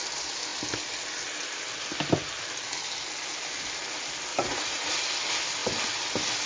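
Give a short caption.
Chopped onion, tomato and green onion sizzling in oil in a frying pan, a steady hiss. A wooden spatula stirs and knocks against the pan.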